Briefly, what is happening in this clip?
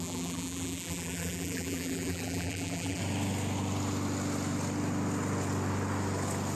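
Walk-behind lawn mower engine running steadily as it is pushed across the grass.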